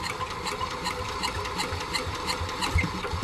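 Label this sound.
diesel engine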